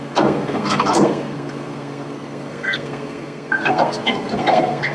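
Knocks and scrapes of a wooden block and steel rod being handled on a steel trailer frame, a cluster about half a second to a second in and more from about four seconds in, over a steady low hum.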